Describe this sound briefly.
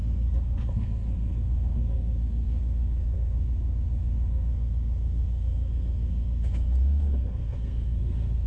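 Old Chevy square-body crew cab pickup driving on the road: a steady low engine and road rumble.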